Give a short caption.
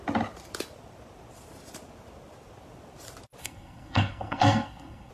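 Trading cards being handled on a table: scattered short scrapes and clicks of cards sliding and being set down.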